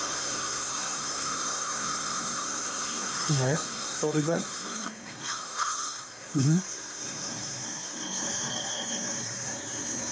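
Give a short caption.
Steady hiss of a dental suction tip in the mouth.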